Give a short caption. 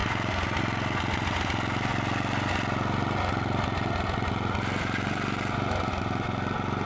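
Riding lawn mower engine, on a mower built up as a custom drag racer, running steadily as the mower is driven along a driveway.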